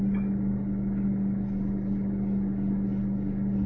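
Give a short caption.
Steady low hum of room noise, with a few faint light clicks scattered through it.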